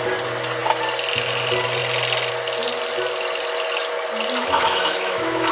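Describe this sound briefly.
Steady hiss of food cooking on a gas stovetop.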